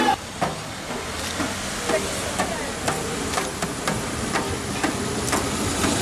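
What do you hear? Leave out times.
Street traffic with a tram going by on its rails.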